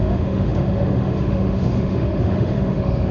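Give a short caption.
Steady cabin noise inside an Embraer E190 jet airliner: a low, even hum with two constant tones, unchanging throughout.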